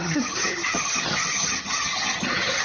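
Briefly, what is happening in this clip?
People laughing and murmuring in short fragments over a steady hiss.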